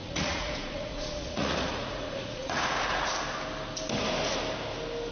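Heavy pounding on a door: four loud bangs about a second and a half apart, each ringing on briefly as it dies away.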